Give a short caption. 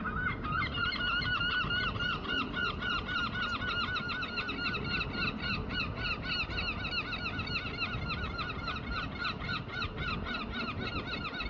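Two herring gulls calling together in the long call.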